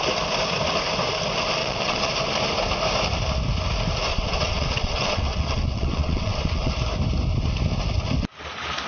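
Water gushing from an irrigation tubewell's outlet pipe and splashing onto the ground, with the electric pump running steadily underneath. It cuts off abruptly near the end.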